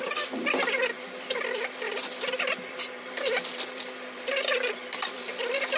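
Plastic bag crinkling and rustling as it is opened and handled, with scattered light clicks and one sharper knock about a second in, over a steady low hum.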